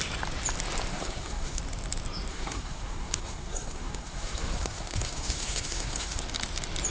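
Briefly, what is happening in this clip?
Fatwood kindling and birch bark being handled while a small wood fire catches and crackles: many small irregular clicks and rustles.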